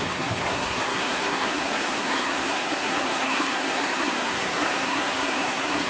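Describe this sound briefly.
Shallow rocky stream rushing and splashing over stones in a steady wash of water noise.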